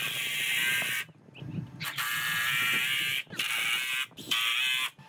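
Cordless driver driving screws into wooden boards: three runs of the motor, the last one shorter, with brief pauses between.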